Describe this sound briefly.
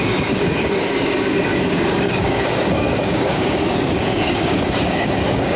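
Double-stack container well cars of a BNSF intermodal freight train rolling past, a loud, steady noise of steel wheels on rail.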